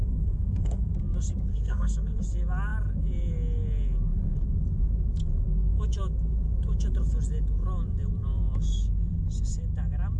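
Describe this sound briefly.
Car driving on the road, heard from inside the cabin.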